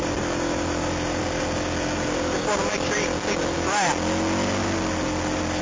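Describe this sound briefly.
ATV engine running loud and very close while being ridden, its pitch rising and falling with the throttle.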